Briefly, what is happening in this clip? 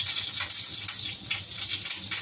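Pork cheek frying in a pan.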